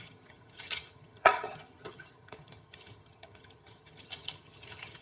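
Scattered light taps and clicks, with one sharper knock about one and a half seconds in: jackfruit bulbs being handled and set into a steel bowl.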